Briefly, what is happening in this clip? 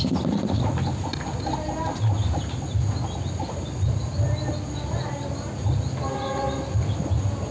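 Several short animal calls in brief clusters over a steady low rumble.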